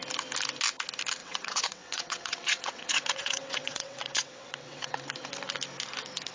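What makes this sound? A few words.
plastic wrapper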